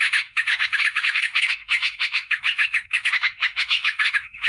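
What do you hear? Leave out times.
Yellow-vented bulbul calls: a dense, rapid chatter of notes that goes on almost without pause, broken only by a few brief gaps. It is a lure-call recording meant to draw wild bulbuls.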